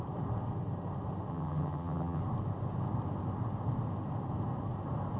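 Steady road and engine drone inside a vehicle's cabin while cruising on a highway at about 60 mph.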